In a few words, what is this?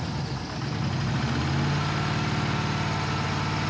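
truck engine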